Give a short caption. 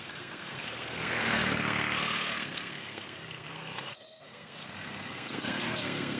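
Motor vehicles passing close by.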